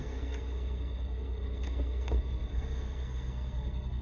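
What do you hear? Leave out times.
Daihatsu Hijet kei truck's three-cylinder engine idling steadily.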